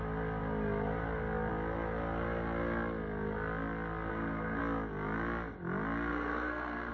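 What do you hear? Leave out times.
Side-by-side UTV engine running hard under load as it wades through deep water.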